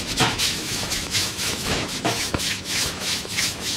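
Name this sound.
head massage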